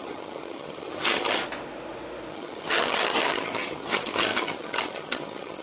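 Paper shopping bag crinkling and rustling as a kitten rolls and paws around inside it: a couple of crinkles about a second in, then a loud burst of rustling about two and a half seconds in that trails off into scattered crackles. A steady low hum runs underneath.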